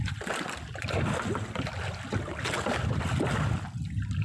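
Wind buffeting the microphone and sea water sloshing against a small outrigger boat's hull, with a few light knocks.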